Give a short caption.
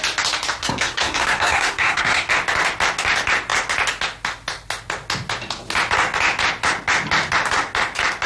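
A small group of people clapping their hands in applause, a steady run of quick claps.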